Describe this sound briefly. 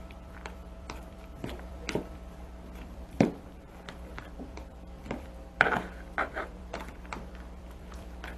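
Fork stirring grated carrot and squash in a plastic bowl: irregular light taps and scrapes against the bowl.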